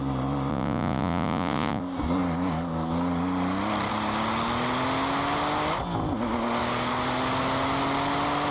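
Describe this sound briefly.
Twin-turbo flat-six of a 700 hp Porsche 911 GT2 pulling hard, its pitch rising and falling again and again as it accelerates, shifts and brakes for corners.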